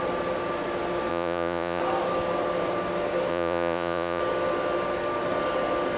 KRTC (Subway) Arena - Main Station
2009, Oct, 20th. On the Path from Arena to Main staion, Red Line